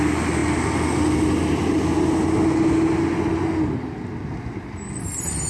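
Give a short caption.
Mack LEU garbage truck's diesel engine running.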